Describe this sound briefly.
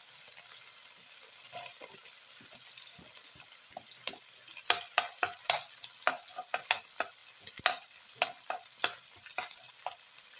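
Diced pork frying in a nonstick wok with a steady sizzle, while a metal spatula stirs it, scraping and clicking against the pan in runs of quick strokes.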